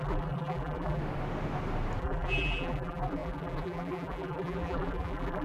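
Steady low hum over background noise, with one short high-pitched tone a little under halfway through.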